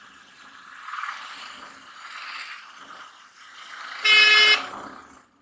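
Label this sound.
vehicle horn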